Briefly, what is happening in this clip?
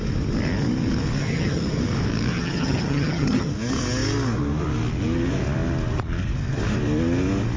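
KTM 300XC single-cylinder two-stroke dirt bike engine ridden hard, revving up and down over and over as the rider works the throttle through the track.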